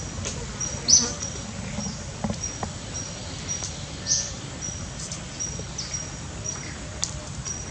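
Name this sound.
chirping animal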